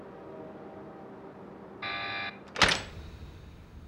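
An electric door buzzer sounds for about half a second, then a single sharp, loud clack from the door.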